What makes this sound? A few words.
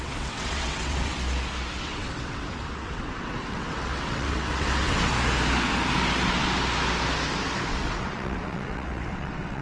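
car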